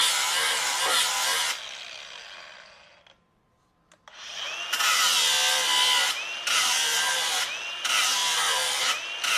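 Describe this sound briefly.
Hercules HCB61P 20V brushless angle grinder with a ceramic disc grinding a bevel into the edge of quarter-inch steel plate, in several passes with short breaks between them.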